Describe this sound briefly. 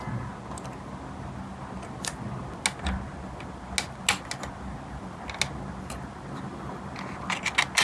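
Sparse light clicks and taps from small plastic model-kit parts and tools being handled, ending in a quick cluster of clicks.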